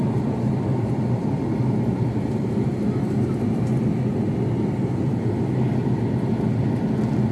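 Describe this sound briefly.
Steady airliner cabin noise in flight: the even, low rumble of the jet engines and airflow heard from a window seat.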